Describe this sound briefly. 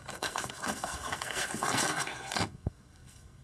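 Cardboard retail box and clear plastic packaging tray of a wireless network card being opened and handled by hand.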